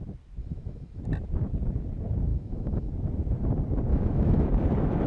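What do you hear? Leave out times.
Wind buffeting a camera microphone, a loud low rumble without any tone.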